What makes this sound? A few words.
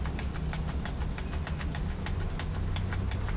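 clicking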